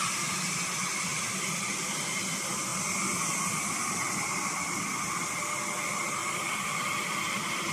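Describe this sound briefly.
BLUETEK LBQ-2000 vertical glass washing and drying machine running with a steady whirring hiss and hum from its motors, brushes and drying-air fan as a glass sheet passes through.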